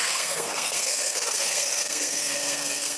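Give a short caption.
Gas cutting torch hissing steadily as it burns into the steel door edge of a concrete-filled safe, with scattered sharp pops and crackles, which the testers put down to the concrete filling popping when it reaches the burn zone.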